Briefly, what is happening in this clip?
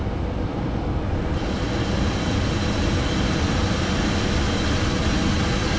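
Steady cockpit noise of an Embraer Phenom 300E on approach: airflow and the hum of its twin jet engines, heard inside the cockpit.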